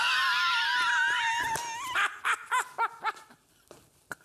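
A man's loud, high-pitched shriek held for about two seconds, followed by a run of short high yelps like manic laughter that stop about three seconds in: a comic outburst of hysteria.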